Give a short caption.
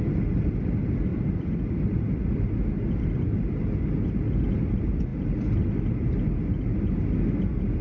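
Cabin noise inside a Boeing 737-800 descending on approach: the steady, low rumble of its CFM56 engines and the airflow over the fuselage, even and unbroken throughout.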